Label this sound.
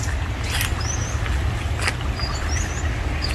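bird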